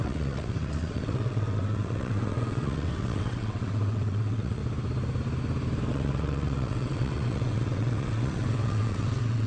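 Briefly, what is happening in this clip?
ATV engine running at a steady, even speed.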